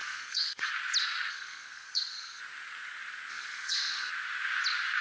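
Whiskered bat (Myotis) echolocation calls brought down into hearing range: five short, steeply falling chirps at irregular intervals over a steady hiss.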